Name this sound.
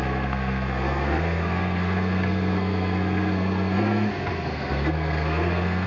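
tractor engine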